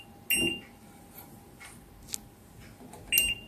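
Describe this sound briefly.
IFB TL-SDG 9.5 kg Aqua top-load washing machine's control panel beeping as its program knob is turned, one short high beep per step.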